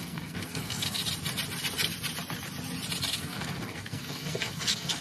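Hand wet-sanding of a painted wing surface with 1500-grit sandpaper on a foam block: faint, irregular scratching strokes.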